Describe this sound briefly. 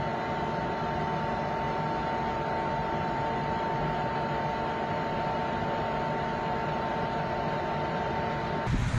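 Three storm recordings in a row.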